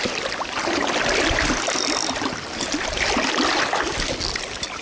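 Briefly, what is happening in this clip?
River water flowing steadily, with scattered light clicks and rustles from the spinning reel and jacket.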